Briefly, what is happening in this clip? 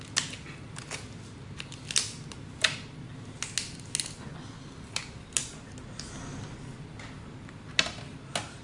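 Cooked lobster shell being cracked and pulled apart by hand: irregular sharp cracks and snaps.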